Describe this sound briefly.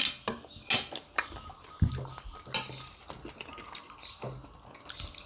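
Metal spoons and forks clinking and scraping on ceramic plates during a meal.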